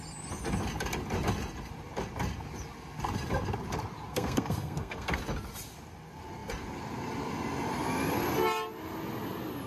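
Front-loader garbage truck's diesel engine running, with repeated clanks and bangs from the truck at work. Near the end the engine note rises, breaks off suddenly and falls away.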